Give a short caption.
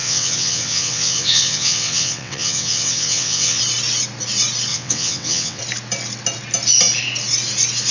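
Wire whisk stirring and scraping in a stainless steel pan, clinking against the metal now and then, as a butter-and-flour roux is whisked with milk into béchamel sauce.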